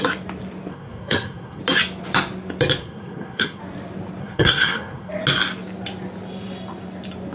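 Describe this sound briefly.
Metal spoon clinking and scraping against a bowl as food is scooped up.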